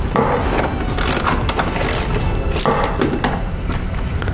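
Small hand ratchet with a screwdriver bit clicking in short, irregular runs as it backs out a radiator mounting screw, with a couple of sharper clacks about a third of a second in and just before three seconds.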